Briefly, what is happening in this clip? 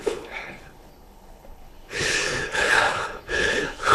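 A man crying.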